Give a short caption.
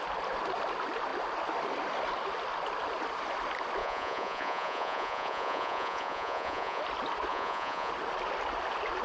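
Creek water running steadily over the current.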